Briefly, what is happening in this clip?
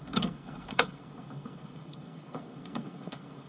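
Pliers gripping and bending electrical wire at a switch box: scattered small metallic clicks and scrapes, with a few sharper clicks.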